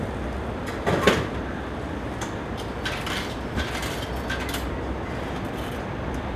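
Railway station background noise: a steady low hum, a brief louder clatter about a second in, and a few faint clicks later.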